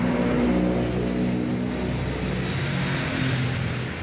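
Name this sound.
vehicle engine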